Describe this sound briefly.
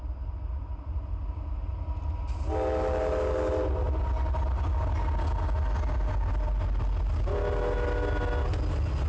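CSX diesel-hauled freight train passing close by.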